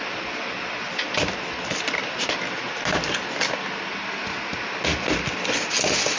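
Plastic VHS tapes and their cases being handled: irregular clicks and clacks, with a cluster about two and a half seconds in and the loudest pair about four and a half seconds in.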